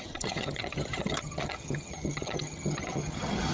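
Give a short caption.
Broken pieces of white slate clicking and clacking against each other and the metal basin as they are handled in water, with occasional soft water swishes.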